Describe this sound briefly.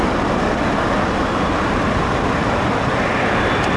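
Boeing 757 jet airliner on final approach with gear down.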